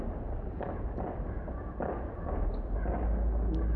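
Distant fireworks going off: a string of faint bangs at irregular intervals, roughly one every half second to second, over a steady low rumble.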